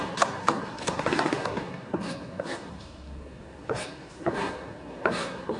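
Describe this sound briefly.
Chef's knife rapidly shredding cabbage on a plastic cutting board.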